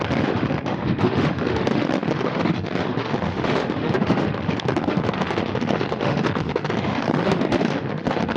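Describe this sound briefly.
Steady wind rushing over the microphone of a motorcycle riding at road speed, with the bike's engine and road noise blended underneath.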